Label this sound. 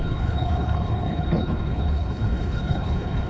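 machinery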